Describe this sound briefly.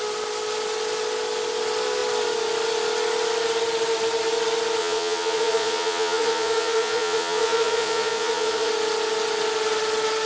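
FPV multirotor drone's electric motors and propellers whining in flight, picked up by a camera mounted on the drone itself. The high, steady whine wavers slightly up and down in pitch.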